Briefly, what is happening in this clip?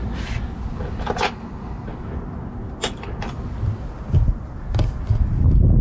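A few sharp knocks over wind rumble.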